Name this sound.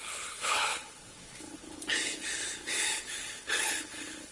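human breathing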